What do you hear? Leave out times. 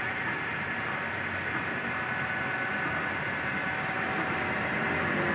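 1988 Miyano BNC-3C CNC lathe powered up and idling.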